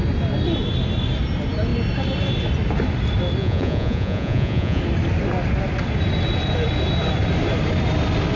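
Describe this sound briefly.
Busy street-stall ambience.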